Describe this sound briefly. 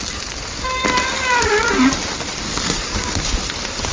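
Mountain bike rolling down a wet, muddy woodland trail.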